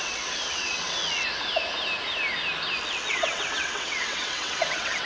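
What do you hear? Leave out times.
Scheppach MBS1100 portable metal-cutting bandsaw cutting a small steel bar fed by hand. It gives a high, warbling squeal that chirps up and down in pitch, with a steadier very high whine that comes and goes and a few light ticks.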